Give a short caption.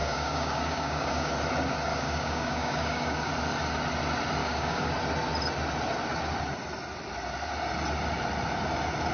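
Heavy diesel earthmoving machinery running loudly and steadily.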